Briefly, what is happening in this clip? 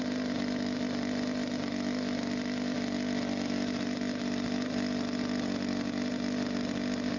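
Saito 91 FS four-stroke glow engine, rebuilt with a Bowman piston ring, running in an RC P-51 Mustang model. It holds a steady speed without revving up or down, showing the freshly overhauled engine running properly again.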